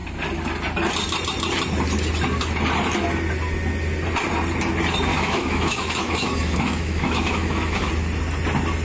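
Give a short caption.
Hydraulic rock breaker on a Tata Hitachi excavator hammering rock in repeated rapid blows, over the steady drone of the excavator's diesel engine.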